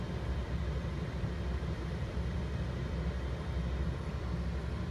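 Rolls-Royce 250 turboprop of a Cessna P210 Silver Eagle conversion running steadily after start, heard from inside the cockpit as a constant, deep engine and propeller noise.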